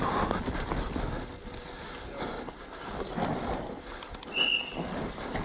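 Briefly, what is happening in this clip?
Cube Two15 downhill mountain bike running fast over dry, rough dirt: tyres scrubbing and crunching, with a steady clatter of chain and suspension and many uneven knocks as it hits roots and bumps.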